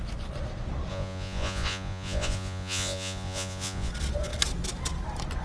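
Scattered light clicks and taps of an aluminium drink can being handled and fitted onto a motorcycle exhaust pipe, over a steady low background hum.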